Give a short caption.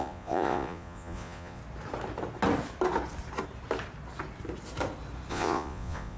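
Irregular plastic clicks, knocks and scraping as gloved hands work a part loose inside a plastic water dispenser reservoir with pliers.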